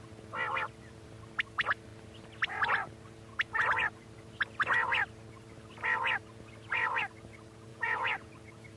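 Quail calling: a series of short, harsh calls about once a second, some led by very brief sharp notes, over a steady low hum.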